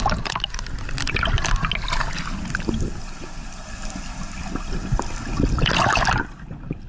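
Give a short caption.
Sea water sloshing and gurgling around a camera held at the ocean surface, with irregular splashes as it breaks in and out of the water.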